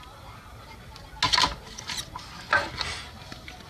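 Rigid plastic card holders being handled and swapped in a wooden box: a quick pair of light clacks about one and a half seconds in, then a single sharper click near three seconds, with low room tone between.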